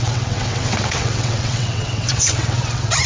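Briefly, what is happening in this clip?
Monkeys, likely macaques, giving short high squeaks and chirps now and then.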